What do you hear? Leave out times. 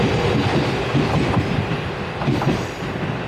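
Two-car JR East 701 series electric train pulling out of the station and passing close by: wheels clacking over rail joints and a steady running hum.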